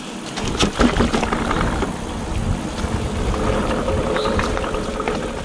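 Electric mountain bike rolling along a dirt forest trail: tyre noise over the ground with scattered knocks and rattles from the bike.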